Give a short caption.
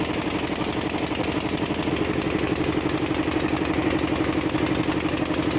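A small engine idling steadily with a fast, even throb.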